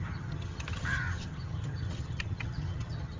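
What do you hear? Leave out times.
Rustling as a potted rose in a plastic grow bag is handled and set down.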